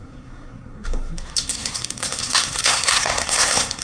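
A trading-card pack's foil wrapper being crinkled and torn open, starting about one and a half seconds in and getting louder. A soft thump comes just before it.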